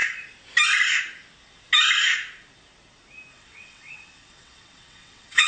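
Recorded red-bellied woodpecker calls played back through a tablet speaker: four short rough calls of about half a second each, three in quick succession and then a long gap before the fourth near the end.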